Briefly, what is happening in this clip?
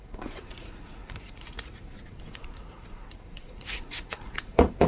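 Trading cards handled and flipped through by hand.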